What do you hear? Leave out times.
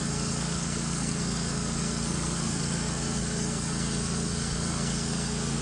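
Woodmizer LT15 Go bandsaw mill's gas engine running steadily under load while the band blade saws a board off an oak cant, one long continuous cutting pass.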